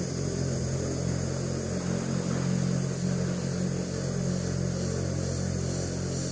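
A small boat's engine running steadily at a constant speed, a low even drone with a hiss over it.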